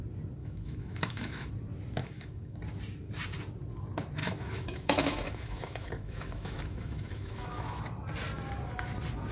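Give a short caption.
A kitchen knife slitting packing tape on a small cardboard box, and the box's flaps being pulled open: scattered scrapes, taps and cardboard rustles.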